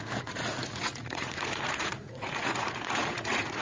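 Clear plastic bags crinkling as they are handled and pushed into a fabric backpack, in irregular bursts with a short pause about two seconds in.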